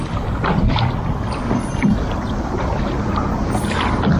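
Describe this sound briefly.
Small choppy waves slapping against a pedal kayak's hull, a handful of sharp irregular slaps over a steady rush of wind and water.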